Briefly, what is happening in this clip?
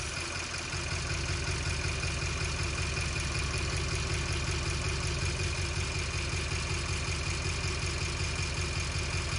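LML Duramax 6.6 L V8 turbodiesel starting just after a fuel filter change.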